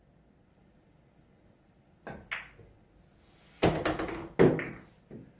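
Pool shot on a home table: the cue tip strikes the cue ball a little over one and a half seconds in, with a sharp click of balls colliding just after. Then come two loud thunks with a low rumble through the wooden table, and a lighter knock shortly after.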